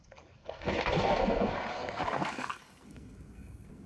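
Hooked largemouth bass thrashing and splashing at the water's surface beside a kayak for about two seconds as it is reeled in to be landed.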